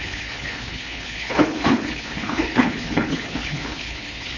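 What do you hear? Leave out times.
Food frying in skillets on a gas stove, potatoes and hamburger steak giving a steady sizzle.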